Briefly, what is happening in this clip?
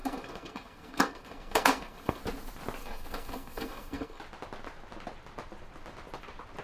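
Camp-kitchen cleanup: a paper towel wiping and rubbing over a tabletop, with handling clatter and small clicks throughout.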